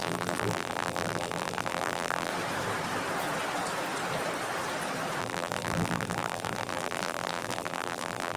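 Heavy rain falling steadily in an even hiss, with a brief low bump about five and a half seconds in.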